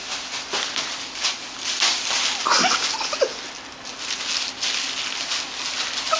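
A cat pouncing on and shoving a plastic-wrapped four-pack of toilet paper across a tile floor: irregular scuffs, knocks and crinkles of the wrapper, with paw patter. A few short high-pitched squeaks come about halfway through.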